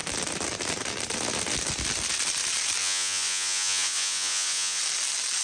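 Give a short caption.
Ground firework fountain spraying sparks.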